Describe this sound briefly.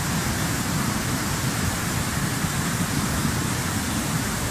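Mountain river in flood: a steady rush of fast, muddy water with a strong, deep rumble underneath, unchanging throughout.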